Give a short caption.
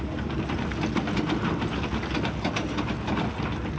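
Kobelco SK260-10 crawler excavator's diesel engine running steadily.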